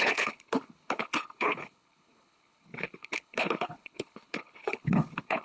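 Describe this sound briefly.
Light handling noise of hands working with a doll: scattered rustles, scrapes and small clicks.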